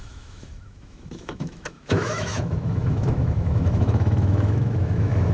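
A farm utility vehicle's engine starting: a few clicks, then the engine catches suddenly about one and a half seconds in and runs steadily as the vehicle drives off.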